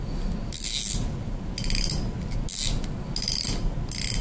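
Drag of a Shimano Stradic FL C3000HG spinning reel clicking as the spool and front drag are twisted by hand: five short ratcheting bursts, each a fraction of a second long, about a second apart.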